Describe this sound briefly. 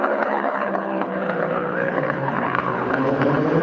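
Racing motorcycles at full throttle, passing one after another and accelerating hard through the gears. The engine note climbs and drops back at each upshift, with two bikes sometimes heard at once.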